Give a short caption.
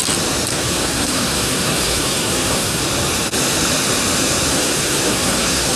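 Steady rush of water gushing from a release outlet into the river.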